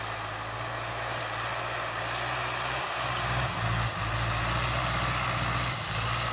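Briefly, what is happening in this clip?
Tractor diesel engine running steadily under load while pulling a rotary tiller through dry corn stalks.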